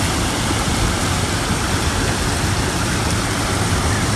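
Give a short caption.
Steady, even rushing of water, with no rhythm or change in level.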